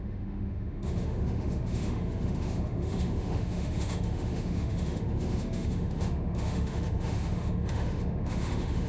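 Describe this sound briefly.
Loud, steady, low drone of a ship's engines and ventilation inside the galley.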